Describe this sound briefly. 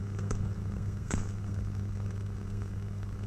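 Steady low electrical hum and hiss of an old film soundtrack.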